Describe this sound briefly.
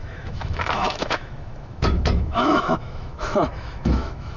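A man's breathy gasps and pants and a falling, groaning cry.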